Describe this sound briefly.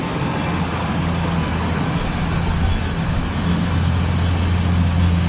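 A Stadler GTW diesel-electric commuter train pulls away and recedes down the track; its steady low engine drone slowly fades.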